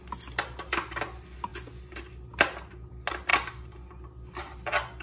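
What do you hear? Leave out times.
Electric hand mixer beating a thin batter of milk, melted butter, oil and eggs.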